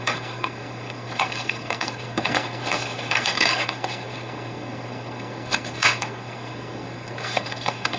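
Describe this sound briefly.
Cardstock being folded, creased and pressed into a small box by hand: irregular crisp paper rustles and clicks.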